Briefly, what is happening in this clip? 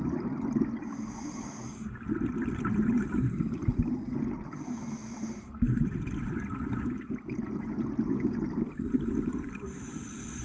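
Scuba diver breathing through a regulator underwater.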